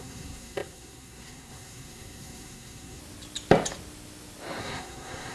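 Henrob 2000 oxy-acetylene torch being lit with a flint striker: a sharp pop of ignition a little under four seconds in, then the yellow acetylene flame hissing for about a second.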